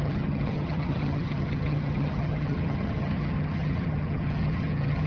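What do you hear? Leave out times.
A vehicle's engine humming steadily while driving along a road, over a rumble of road and wind noise. The hum's pitch shifts slightly a couple of times.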